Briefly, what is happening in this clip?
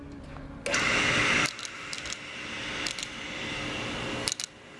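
Pro Cut PFM-900 on-car brake lathe running through its automatic self-adjustment before it is ready to cut.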